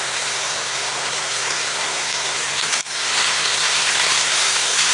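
Shredded cabbage and carrot strips sizzling in hot oil in a nonstick frying pan: a steady hiss with small crackles. About three seconds in it breaks off for a moment and returns a little louder and more crackly as a wooden spatula stirs the vegetables.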